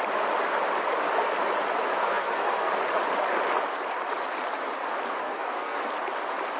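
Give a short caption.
Fast-flowing water rushing steadily.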